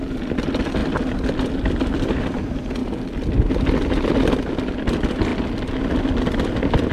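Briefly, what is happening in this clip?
Mountain bike riding down a dirt trail: tyres rolling over dirt and dry leaves, with many small knocks and rattles from the bike over bumps.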